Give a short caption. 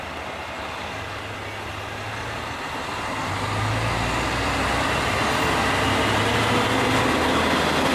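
Nishikigawa Railway NT3000 diesel railcar pulling away.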